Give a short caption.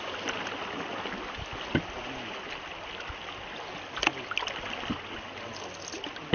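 Open canoe being paddled: a wooden paddle dips and splashes, with short knocks against the hull at irregular intervals over a steady rush of river water.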